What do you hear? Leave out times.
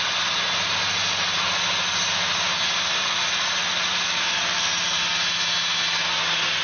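Corded circular saw starting up and cutting through a softwood batten with a steady high whine.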